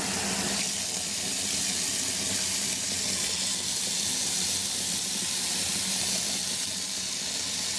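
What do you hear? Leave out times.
Water running from a faucet into a plastic utility sink, a steady stream splashing onto the basin floor by the drain.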